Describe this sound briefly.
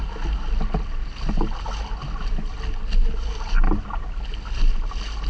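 Water splashing and rushing against the inflatable hull of an Intex Mariner 3 under sail, in irregular splashes, over a steady low rumble of wind on the microphone.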